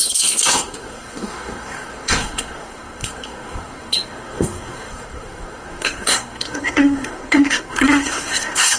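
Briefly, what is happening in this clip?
Metal spoon and ladle clinking, knocking and scraping against a stainless steel stockpot and a glass canning jar with its funnel as apple pie filling is scooped from the pot into the jar. Scattered clinks throughout.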